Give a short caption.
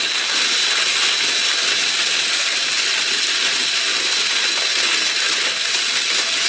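Lego Technic model train mechanism running: electric motors and plastic gears making a dense, steady clicking rattle with a thin, high, steady whine.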